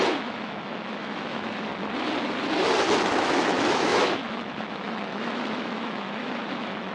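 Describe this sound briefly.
Wind rushing over the camera microphone of a moving motorcycle, a loud hissing roar that swells and drops in gusts.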